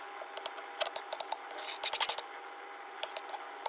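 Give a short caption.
Chef's knife chopping green leaves and garlic on a bamboo cutting board: quick, irregular knocks of the blade on the wood.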